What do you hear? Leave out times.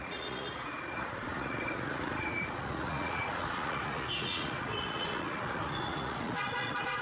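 Busy city street traffic, engines and road noise running steadily, with horns tooting throughout.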